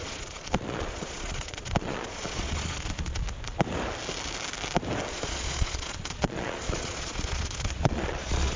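Aerial fireworks going off: a series of sharp bangs, one every second or two, over continuous crackling and rumble from the bursting shells.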